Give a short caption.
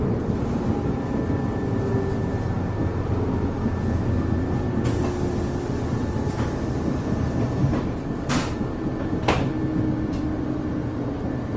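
Onboard running sound of a JR 185 series electric multiple unit: a deep rumble of wheels on track with the hum and whine of its MT54 traction motors. The motor tones slowly fall in pitch as the train slows. Occasional sharp clicks come from the running gear.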